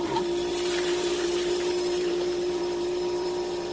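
Blower running steadily with a constant whine and hiss, forcing air down the skimmer line so that pink antifreeze and water surge and churn up into the pool pump's open strainer housing.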